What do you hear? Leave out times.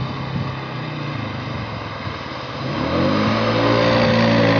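Polaris Sportsman 570 ATV's single-cylinder four-stroke engine running and revving up and down again and again as the quad spins circles on lake ice.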